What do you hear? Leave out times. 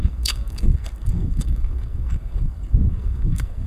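Close-miked chewing of a mouthful of barbecued pork.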